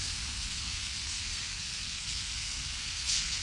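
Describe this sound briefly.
Massed sound of a huge flock of common starlings in a murmuration: a continuous hissing rush of wings and chatter.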